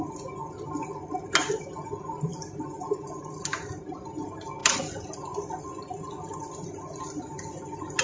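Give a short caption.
Cooking utensils knocking against the side of a pan now and then as cooked spaghetti noodles are tossed and mixed: about six sharp clacks.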